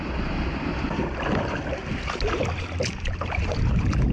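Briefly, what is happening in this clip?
Kayak paddling: irregular paddle splashes and drips with water lapping against the hull, over wind rumbling on the microphone.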